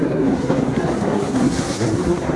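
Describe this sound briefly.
Wind buffeting the microphone aboard a small boat crossing choppy water.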